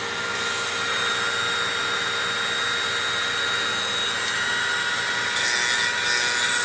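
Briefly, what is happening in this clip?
Dremel rotary tool running at high speed with a steady whine, its small grinding stone grinding a small steel part held in locking pliers.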